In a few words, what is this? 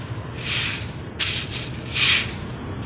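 broom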